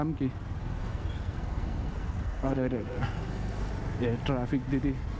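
Steady low rumble of a motorbike ride, engine and wind noise on the microphone, running under the whole stretch.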